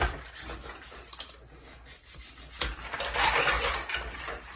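Toothbrush scrubbing plastic keyboard keycaps in a sink of water, with a few small clicks of plastic.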